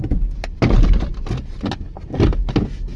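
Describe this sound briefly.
Plastic dashboard trim on a 2022 Hyundai Elantra being pried and pulled loose with a screwdriver and by hand: irregular clicks, knocks and rattles of the plastic panels and their clips.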